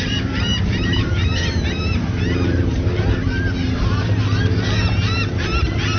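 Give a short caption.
A flock of seagulls calling over one another: many short, arched cries that never let up, over a steady low hum.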